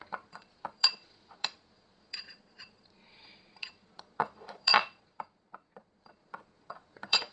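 Metal spoon clinking against a ceramic bowl while scooping and stirring spice powder: many quick, irregular clinks, some ringing briefly.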